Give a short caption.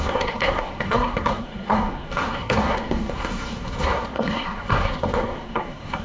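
Cashews and almonds being stirred with a wooden spoon in a dry nonstick wok as they lightly roast: irregular scraping and clicking of spoon and nuts against the pan.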